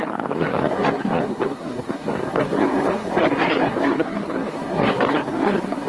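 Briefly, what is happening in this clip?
Wind buffeting the microphone outdoors, rising and falling in irregular gusts.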